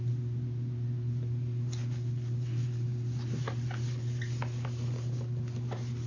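Hand wiping marker writing off a whiteboard: a soft rubbing with a few light ticks, starting about two seconds in, over a steady low electrical hum.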